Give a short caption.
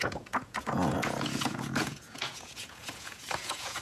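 A glossy paper CD fold-out insert is unfolded and handled, giving crinkles, rustles and light snaps of paper throughout.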